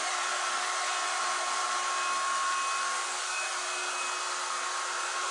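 Andrew Barton Shine Volumiser spinning hot-air brush running with its barrel rotating: a steady whir of blown air with a faint constant whine from the motor.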